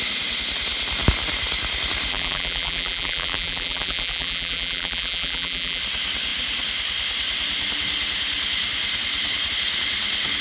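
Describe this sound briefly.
A 1500 W handheld fiber laser welder runs one continuous seam along a sheet-metal T-joint, giving a steady, loud hiss from its shielding gas and the weld.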